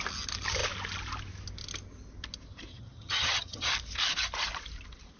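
Rustling and rubbing as an angler moves in dense bankside vegetation while landing a fish, with a few louder swishes about three to four seconds in.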